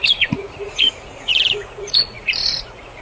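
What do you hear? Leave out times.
Wild songbirds chirping.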